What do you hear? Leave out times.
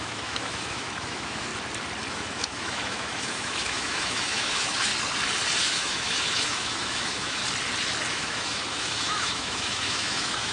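Beef slices and a bell pepper sizzling and spitting in a frying pan over a wood fire, a steady hiss full of small pops.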